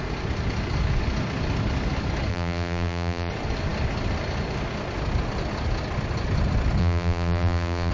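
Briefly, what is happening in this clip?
Airport apron ambience: a steady low rumble of a heavy vehicle engine idling.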